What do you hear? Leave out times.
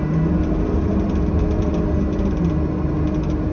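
Bobcat E50 mini excavator's diesel engine running steadily under hydraulic load as the boom and arm work, heard from inside the closed cab. A few short knocks and clicks come through now and then.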